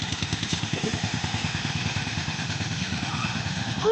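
A small engine running at a steady, rapid putter, with a higher clatter on top that fades out after about a second while the low, even pulsing carries on.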